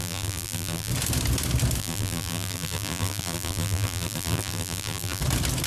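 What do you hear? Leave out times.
Burning charcoal embers crackling.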